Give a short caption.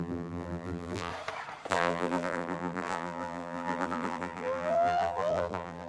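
Skateboard wheels rolling over stone paving, with repeated sharp clacks of the board: pops, landings, and the board slapping down on the stone and stairs when the skater bails.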